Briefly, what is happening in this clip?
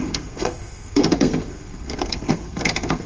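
Metal hand tool clicking on the axle hardware of a light aircraft's main-gear wheel.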